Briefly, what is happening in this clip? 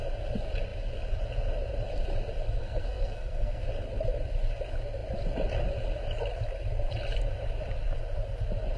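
Muffled underwater noise through a GoPro's waterproof housing.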